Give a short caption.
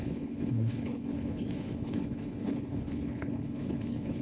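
A steady machine hum holding one constant pitch over a low rumble.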